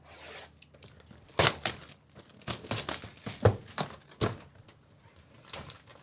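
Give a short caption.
Plastic shrink-wrap being torn and crinkled off a trading-card hobby box.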